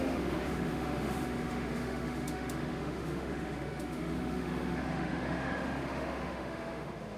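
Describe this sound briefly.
Compact track loader's diesel engine running under hydraulic load as it works a tree shear.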